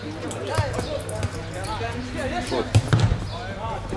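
A football being kicked and bouncing: a few sharp thuds, the loudest about three seconds in, among shouting voices.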